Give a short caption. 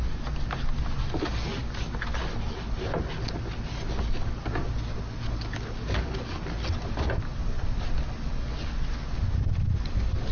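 Irregular clicks and knocks of hands working on a plastic kayak's cockpit outfitting.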